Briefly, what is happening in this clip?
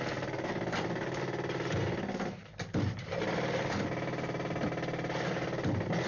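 Pneumatic pick hammering steadily into a coal face.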